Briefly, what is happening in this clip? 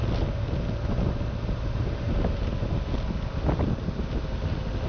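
Wind buffeting the microphone in the open-top cabin of a Porsche 914-6 on the move, with its 2.7-litre twin-plug flat-six running steadily underneath.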